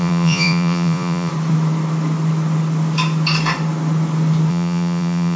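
Crockery clinking: one ringing clink about half a second in, then a few quick clinks of a plate and metal spoon near the middle, over a steady low hum.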